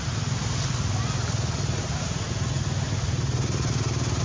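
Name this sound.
rumble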